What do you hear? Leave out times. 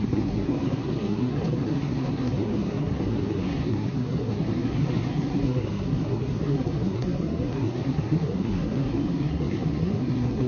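Boeing 747-400 cabin noise during the takeoff roll: the four jet engines at takeoff power and the rumble of the wheels on the runway, heard as a loud, steady low rumble.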